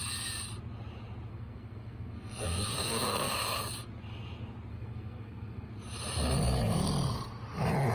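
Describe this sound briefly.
A sleeping man snoring.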